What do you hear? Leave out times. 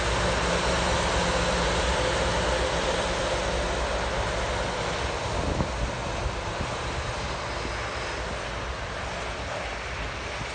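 Class 60 diesel-electric freight locomotive passing close by with a train of hopper wagons.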